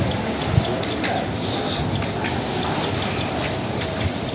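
Outdoor ambience: insects chirping in short, high, repeated pips over a steady background hiss.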